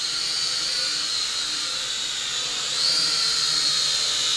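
Small toy quadcopter drone in flight: its electric motors and propellers make a steady high whine with a hiss. The pitch and loudness step up about three seconds in.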